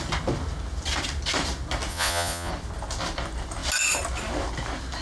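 Clothes and hangers being handled in a wardrobe: scattered light clicks and rustling, with one sharp, ringing clink about three and a half seconds in.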